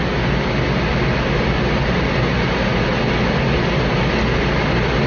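Steady rushing background noise with a low hum underneath, even throughout, with no distinct events.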